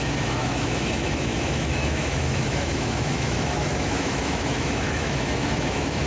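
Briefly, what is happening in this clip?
Steady whooshing noise with a low, unsteady rumble, from ceiling fans running in a tiled room.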